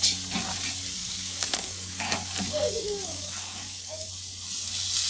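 Rump steaks sizzling on a hot charcoal kamado grill grate as metal tongs lift and move them, with a few sharp clicks of the tongs against the steel grate.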